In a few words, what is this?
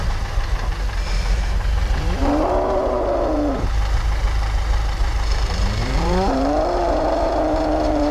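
cow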